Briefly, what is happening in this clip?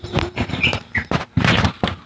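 Handling noise.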